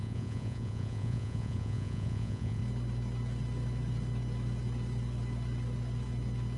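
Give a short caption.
Steady electrical hum with faint, steady high tones above it: room tone on the recording, with no other distinct sound.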